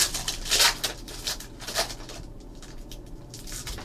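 Foil trading-card pack crinkling and tearing as it is opened by hand, loudest in the first second with another crackle about two seconds in, then a softer rustle as the cards are slid out.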